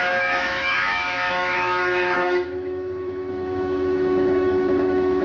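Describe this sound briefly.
Thickness planer planing a wooden board: a steady whine mixed with the noise of the cut.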